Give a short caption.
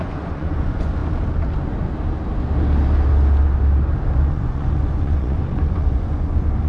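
Motorcycle engine running at low road speed, its note rising and falling a little, with wind rumble on the microphone.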